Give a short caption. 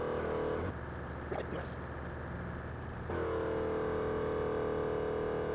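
Supacentre Thumper Max portable air compressor running steadily while pumping up a 4WD's tyres from off-road to road pressure.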